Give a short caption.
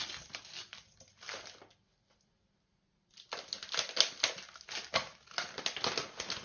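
Strawberries being rinsed in a stainless-steel mesh strainer: two spells of rattling and rustling.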